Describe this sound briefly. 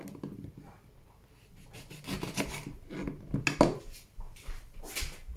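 A kitchen knife and ingredients being handled on a plastic cutting board: scattered knocks and clicks.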